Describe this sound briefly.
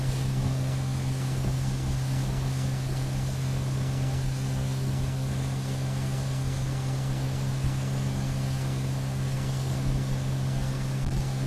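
A 50 HP Mercury CommandThrust (Bigfoot) four-stroke outboard running at speed with one steady, unchanging drone, over wind on the microphone and water rushing past the hull.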